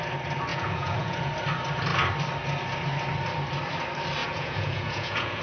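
Commercial spiral dough mixer running, with a steady low motor hum, a thin steady whine above it and a few light knocks.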